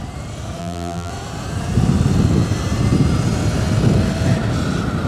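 Electric bike motor whining as it picks up speed, its pitch rising steadily. Wind noise buffets the microphone and grows louder from about one and a half seconds in.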